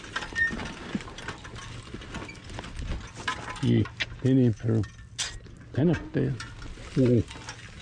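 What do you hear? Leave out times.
A mule team pulling a riding plow through garden soil: low rumbling and the rattle of the plow's metal frame and harness chains.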